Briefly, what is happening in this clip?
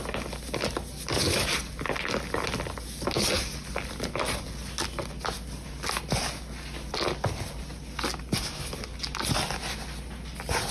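Dry, crumbly Ajax cleanser paste mix being squeezed and raked by gloved hands: irregular soft crunching and crumbling, with a steady low hum underneath.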